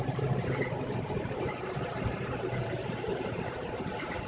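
City bus engine running with road noise, heard from inside the passenger cabin. The engine's low hum drops away after about a second, and there is a single low thump a little past two seconds in.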